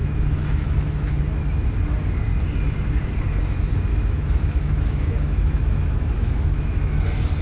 Berlin: Vermessungspunkt Friedelstraße / Maybachufer - Klangvermessung Kreuzkölln ::: 12.07.2012 ::: 04:13
Berlin, Germany